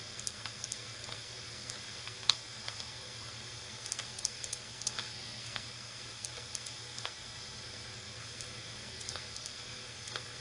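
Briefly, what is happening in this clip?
Scattered computer mouse and keyboard clicks, about a dozen sharp ones with a few in quick clusters, over a faint steady hum.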